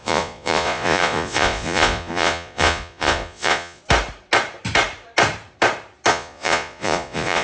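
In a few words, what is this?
hammer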